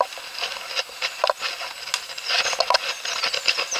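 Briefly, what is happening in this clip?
Irregular rattling and knocking from a moving camera and its mount jolted over a rough dirt trail.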